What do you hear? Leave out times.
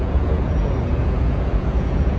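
Steady traffic-jam noise: the low, even drone of car and bus engines idling close by in stopped traffic.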